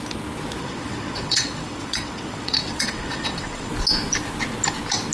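Scattered small clicks and light metallic clinks as the pulley, washer and nut are handled and threaded by hand onto an alternator's shaft, one clink about four seconds in ringing briefly.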